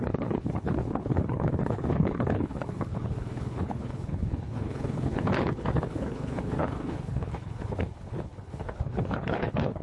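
Royal Enfield Bullet 500's single-cylinder four-stroke engine running steadily as the motorcycle rides along, mixed with heavy wind buffeting on the microphone.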